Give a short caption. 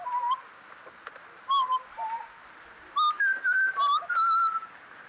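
A person whistling a tune loudly in three short phrases of wavering notes, with pauses between.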